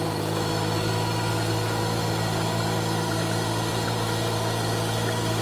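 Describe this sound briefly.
Gas dirt bike engine running at a steady, low speed as the bike rolls along, its pitch holding even after dropping off just before.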